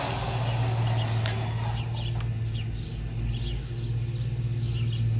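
Overhead garage door opener running, a steady low hum as the door travels up, with birds chirping faintly now and then.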